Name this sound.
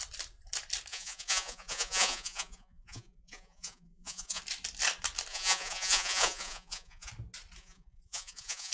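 foil wrapper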